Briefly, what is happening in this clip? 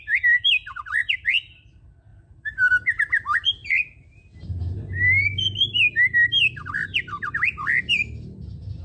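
White-rumped shama singing.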